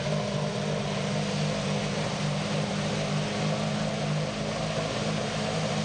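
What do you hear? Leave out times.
IndyCar's Honda V8 engine running with the car standing still.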